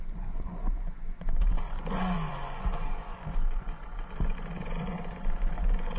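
1999 Kawasaki KDX220R's two-stroke single-cylinder engine, heard muffled through the camera's waterproof case: it revs up sharply about one and a half seconds in, the revs then fall away, and it keeps running.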